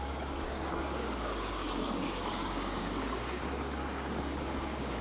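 Small forest stream running over stones, a steady rushing, with a low rumble underneath.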